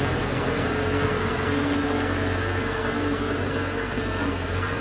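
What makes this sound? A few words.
diesel engine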